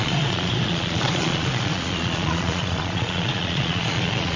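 Steady outdoor background noise with a low hum and a thin high whine, crossed three times by a faint, very high-pitched chirp that rises and falls.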